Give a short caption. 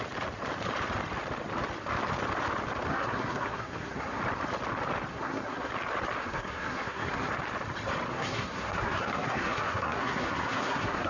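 A moving Indian Railways passenger train heard from an open coach door: steady running noise of the coaches with rapid clicking and clattering of wheels over the rails throughout.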